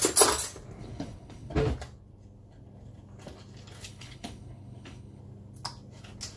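Kitchen handling noises as butter is added to a pot of milk: a crackly rustle of the butter's foil wrapper at the start and a thump about two seconds in, then a few faint light taps over a steady low hum.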